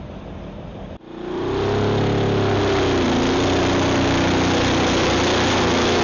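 Diesel engine of a semi-truck tractor unit pulling a weighted sled, running loud and steady under heavy load, its pitch wavering slightly. It cuts in abruptly about a second in.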